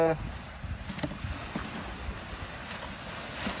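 Steady outdoor noise of wind on the microphone and waves washing on the shore, with a few faint clicks.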